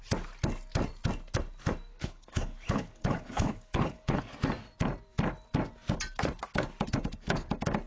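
Wooden pestle pounding sliced lemongrass and garlic in a deep wooden mortar, a steady run of knocks at about three strokes a second.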